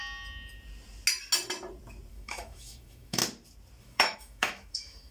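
A metal spoon striking a stainless steel mixing bowl: the bowl rings at the start and fades out over about a second and a half. After that come several separate light clinks and knocks of utensils against the bowl and dishes.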